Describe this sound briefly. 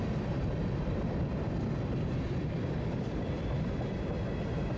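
Freight cars of a manifest train rolling past at steady speed: a continuous heavy rumble of wheels on rail with a clickety-clack over the rail joints. A thin, steady high ringing rides over it.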